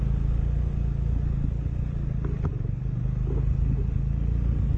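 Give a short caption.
Small motorcycle engine running steadily under load while climbing a steep, rough mountain track.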